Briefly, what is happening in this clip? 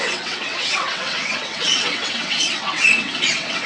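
Many birds calling at once: a dense, unbroken chatter of short squawks and chirps.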